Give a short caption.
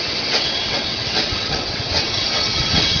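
USA S160 2-8-0 steam locomotive working a train toward the listener, its exhaust and the rumble of wheels on the rails growing steadily louder as it approaches.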